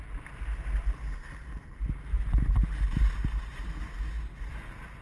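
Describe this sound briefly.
Skis scraping and hissing over packed snow during a fast downhill run, with wind rushing over the camera's microphone. A few low thumps stand out.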